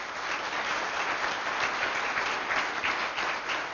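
Audience applauding, a dense steady patter of many hands clapping that begins all at once.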